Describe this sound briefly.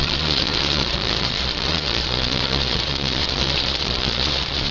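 Heavy rain falling on a car's roof and windshield, heard inside the cabin, with the steady low drone of the car driving on a wet road.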